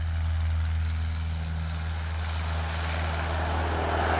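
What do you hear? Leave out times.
Light aircraft piston engine and propeller running with a steady deep drone.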